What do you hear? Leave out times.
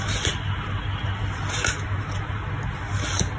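Topps Match Attax football trading cards being flipped through by hand.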